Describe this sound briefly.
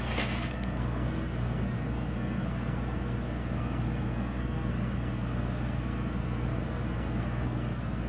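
Electrical transformer giving off a loud, steady, deep hum with a layer of noise over it.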